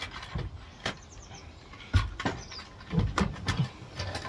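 Irregular taps, clicks and knocks of small objects being picked up and set down on wooden decking. The strongest knock comes about two seconds in, with a quick cluster a little over a second later.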